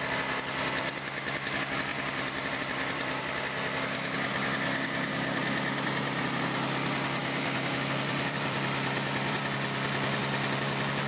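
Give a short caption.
Toro CCR 2450 snowblower's small two-stroke engine running steadily with an even drone. It is being left to run to burn off the old gas-and-oil mix still in it, smoking heavily.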